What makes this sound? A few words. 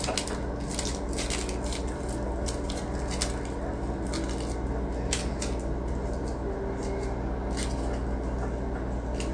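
aluminium foil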